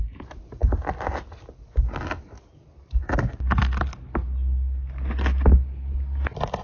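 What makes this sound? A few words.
water pouring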